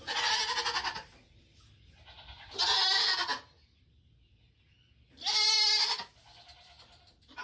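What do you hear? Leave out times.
Nigerian Dwarf goats bleating.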